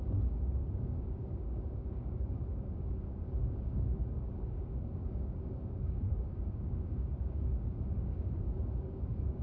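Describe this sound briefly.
Steady low rumble of tyre and road noise inside a car cruising at freeway speed.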